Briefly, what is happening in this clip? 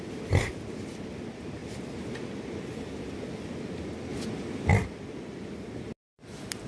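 Penned young livestock grunting, a handful of short grunts spread through, over steady low background noise.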